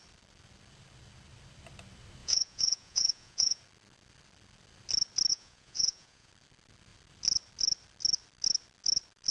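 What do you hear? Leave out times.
Male spring field cricket (Gryllus veletis) singing: short, high-pitched chirps in runs of three to six.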